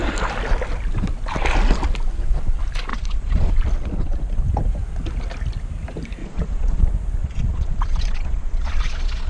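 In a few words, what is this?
wind noise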